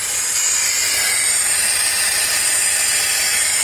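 1998 Jeep Grand Cherokee's 5.9-litre V8 running rough just after starting, heard mostly as a steady, loud hiss.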